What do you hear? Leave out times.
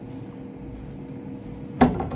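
Makita cordless drill-driver with a screwdriver bit, run in short bursts to drive screws, its motor whine rising and falling. Between the runs come a few sharp knocks and clicks of handling inside the cabinet.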